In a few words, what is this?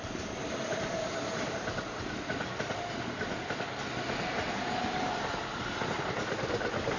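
train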